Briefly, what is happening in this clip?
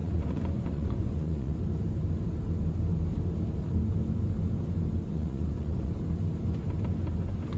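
Car driving on a wet road, heard from inside the cabin: a steady low engine and tyre rumble with a few faint clicks.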